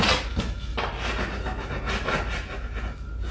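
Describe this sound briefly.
Transfer applicator tool rubbing and scraping over a decor transfer on deeply grooved wood, in short irregular strokes, pressing the transfer down into the grooves.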